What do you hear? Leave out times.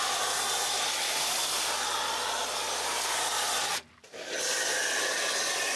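Foam cannon spraying a degreaser foam into a truck's fender wells.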